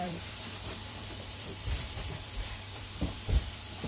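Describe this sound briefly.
Cardboard box and packing being handled during an unboxing: scattered rustles and light knocks, over a steady background hiss and hum.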